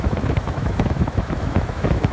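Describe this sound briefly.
Boeing B-29 Superfortress's four Wright R-3350 radial engines and rushing air, heard from inside the fuselage at a gunner's window on approach to landing: a loud, steady, deep drone.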